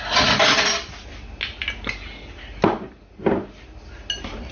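Kitchen utensils handled against a ceramic mixing bowl and countertop: a scuffling rustle at the start, then a few separate clinks and knocks, the sharpest about three seconds in, as a whisk is taken up in the cake batter.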